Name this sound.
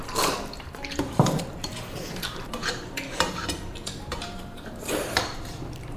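tableware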